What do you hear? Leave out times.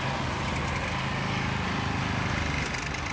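1983 John Deere 210 garden tractor's 16 HP Kohler K341 single-cylinder cast-iron engine running steadily.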